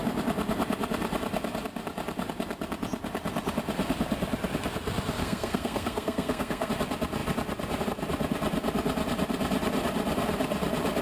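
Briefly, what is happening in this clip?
Kaman K-Max K-1200 helicopter in flight, its twin intermeshing rotors beating in a fast, steady thudding over the turbine's running, loud throughout.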